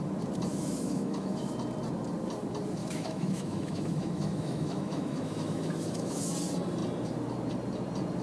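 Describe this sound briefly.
Car driving at low speed, heard from inside the cabin: steady engine and tyre-on-road noise.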